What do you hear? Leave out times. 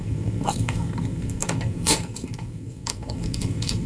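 Scattered small clicks and taps of hands and a screw working on a steam humidifier's fill valve, a solenoid valve with a metal bracket, as its ground wire is taken off.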